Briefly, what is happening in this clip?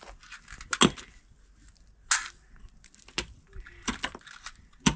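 Hatchet chopping firewood.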